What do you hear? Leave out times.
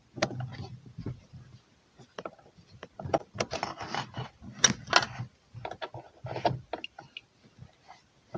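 A wrench turning the adjusting nut on the Toyota Yaris parking-brake cable tensioner rod under the handbrake lever, tightening the cable.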